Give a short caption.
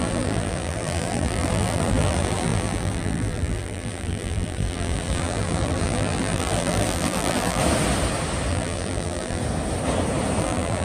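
Small waves breaking and washing up a sandy beach.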